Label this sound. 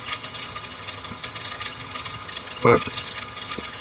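background hiss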